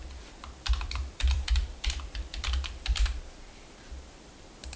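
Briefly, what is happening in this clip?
Computer keyboard typing.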